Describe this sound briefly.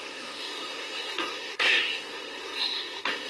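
Hammer blows on the wooden back of a wire brush held as a buffer against a wheel hub, driving the new ABS sensor cap onto the hub bearing.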